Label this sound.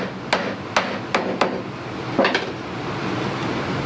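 mallet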